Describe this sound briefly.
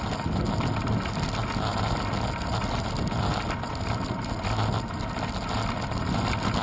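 Bicycle riding noise picked up by a handlebar-mounted camera: steady wind rush and the rumble of the tyres over paving stones, with constant small rattles from the bike's vibration.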